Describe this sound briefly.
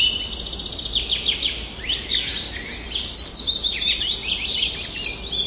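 A chorus of small songbirds chirping and singing over one another, with quick high chirps, downward-sweeping notes and rapid trills.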